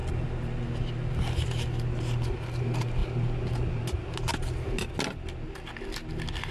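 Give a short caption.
Paper and plastic packaging handled by hand: soft rustling with scattered sharp clicks.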